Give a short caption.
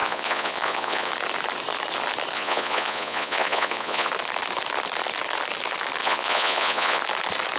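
Steady rain falling, a dense patter of drops hitting hard ground and leaves.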